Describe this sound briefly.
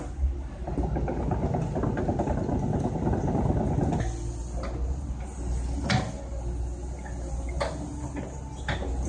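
Sharp metal clanks as steel loading ramps are set on a tow truck's flatbed.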